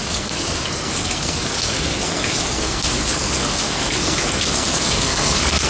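Light rain falling on a window: a faint, even hiss with scattered small ticks of drops, slowly growing louder.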